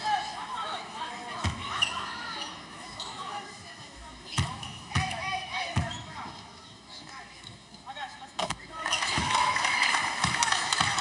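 Basketball bounced on a hardwood court in single spaced-out bounces during a free-throw routine, over faint arena voices. Near the end the arena crowd noise swells into cheering as the free throw goes in.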